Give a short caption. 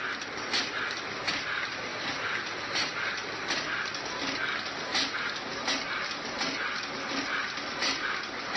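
Automatic double-side wire crimping machine running.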